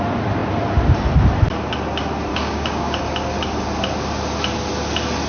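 Light, sharp clicks, about three or four a second and unevenly spaced, from the voltage control knob of a BAUR SB 6 high-voltage test set being turned up to raise the test voltage, over a low steady hum. A few dull bumps come about half a second in.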